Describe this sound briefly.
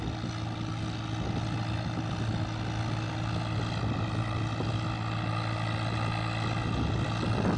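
Mahindra 265 tractor's diesel engine running steadily under a fully loaded trolley, slowly fading.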